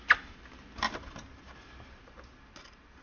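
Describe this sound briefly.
Hard plastic parts knocking and clicking as they are handled and fitted.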